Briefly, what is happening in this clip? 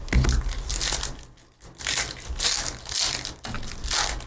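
Foil wrapper of a trading-card pack being torn open and crinkled by hand.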